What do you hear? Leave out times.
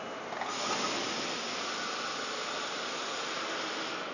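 R32 subway car standing at the platform with its equipment running and a steady hiss of air. The high hiss comes and goes.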